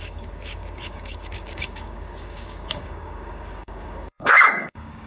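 Small scissors snipping a Yorkshire terrier's fur in a quick run of crisp snips. About three-quarters of the way in, the terrier gives one short, loud bark.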